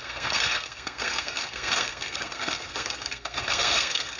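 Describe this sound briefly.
A sheet of butter paper (baking paper) crinkling and rustling as it is handled by hand and spread and tucked over a tray.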